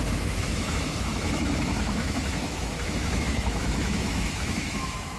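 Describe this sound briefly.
Mugunghwa-ho passenger train passing close by on the rails.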